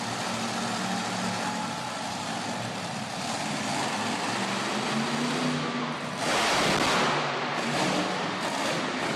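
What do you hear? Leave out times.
Monster truck's engine running and revving hard, its pitch rising and falling.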